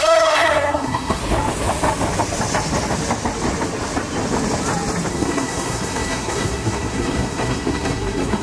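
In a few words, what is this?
steam train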